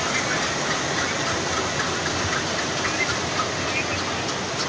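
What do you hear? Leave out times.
Indian Railways diesel locomotive and its passenger coaches running on the line, a steady mechanical noise with no clear beat.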